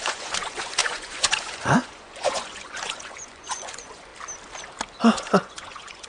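Water splashing and trickling around a small swimmer paddling through a river, with scattered light splashes. There is a short vocal grunt about two seconds in and a brief 'ooh, huh' near the end.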